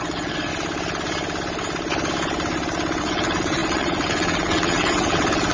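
Single-cylinder water-cooled diesel engine running steadily on a mobile concrete block making machine, with a dense, fast, rattly pulse. It gets a little louder about two seconds in and again near the end.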